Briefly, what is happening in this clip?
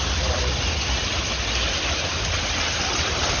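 Steady rain falling in the aftermath of a hailstorm, with wind rumbling on the microphone.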